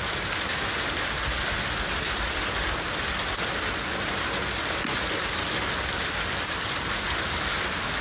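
Steady rain-like hiss with faint scattered ticks, and one sharp click about four and a half seconds in.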